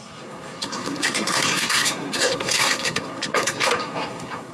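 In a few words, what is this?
handling noise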